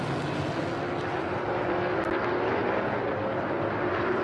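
NASCAR Next Gen stock cars' pushrod V8 engines running hard together, the engine note climbing steadily in pitch as they accelerate.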